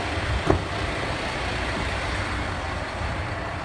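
Semi truck's diesel engine idling steadily, a low rumble under a broad hiss, with a single knock about three-quarters of a second in.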